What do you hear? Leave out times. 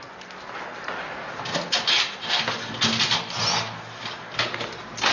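Machinery running, with irregular clicks, knocks and short bursts of hiss over a low steady hum.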